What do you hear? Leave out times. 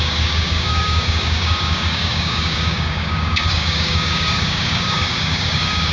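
Steady low rumble of heavy diesel plant, the concrete pumps and trucks running.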